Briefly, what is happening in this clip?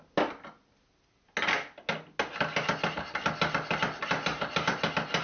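Hand-operated bassoon reed profiler shaving cane: three long passes of rapid, even scraping strokes, separated by short pauses and a few light knocks. The blade is taking the bark off and profiling the reed's blades.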